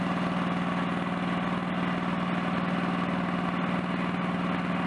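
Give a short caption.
The engine of a small home-built tractor running steadily while it pulls a miniature slurry tanker.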